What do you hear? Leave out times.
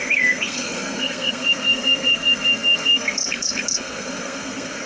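Several songbirds singing and calling, with short chirps, whistled phrases and quick trills. They sound over a steady rush of falling water.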